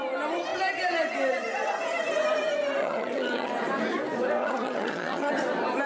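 Lively chatter: many voices talking over one another at once.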